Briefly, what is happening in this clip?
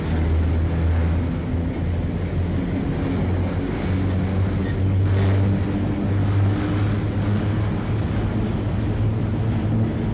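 Locomotive running at speed, heard from on board: a steady low engine drone whose pitch drifts slowly, over a constant rush of wheel, rail and wind noise.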